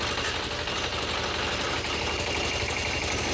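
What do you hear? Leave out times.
A 16 hp diesel engine running a jute fibre stripping machine, with a steady rumbling beat and a whine on top.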